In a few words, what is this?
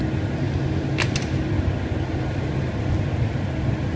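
plastic film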